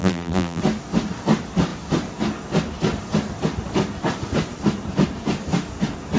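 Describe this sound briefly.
LNER B12/3 4-6-0 steam locomotive 8572 pulling its train.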